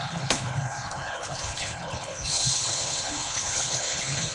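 Water running from a garden hose and splashing. About two seconds in it turns into a louder, steady hiss of spray.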